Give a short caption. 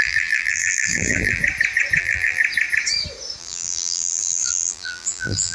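Wild birds singing and calling.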